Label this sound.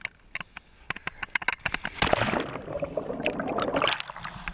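scuba bubbles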